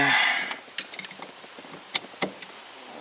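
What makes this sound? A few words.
screwdriver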